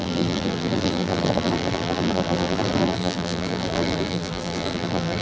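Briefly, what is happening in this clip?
Ride noise inside a passenger van on the move: a steady engine and road rumble with light clattering of the body.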